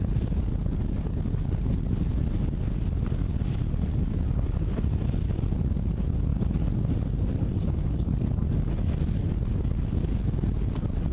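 Boat under way, its engine running with a steady low rumble mixed with wind and water noise.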